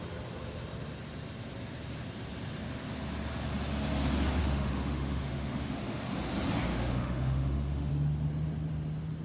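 Two cars passing close by on the road, one after the other about two seconds apart, each a rising then fading rush of engine and tyre noise. A low steady engine hum follows.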